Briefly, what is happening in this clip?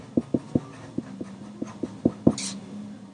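Pencil writing on paper: a quick run of short strokes and taps.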